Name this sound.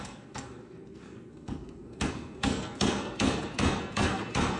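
power hammer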